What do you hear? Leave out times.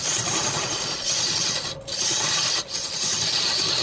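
Turning tool cutting into a large wooden blank spinning on a lathe: a rough rasping scrape that comes in passes, broken by short gaps as the tool comes off the wood, with a steady faint tone underneath.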